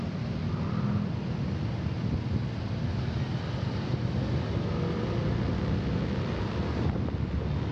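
Motorcycle riding along in traffic: steady engine and road noise with wind on the microphone.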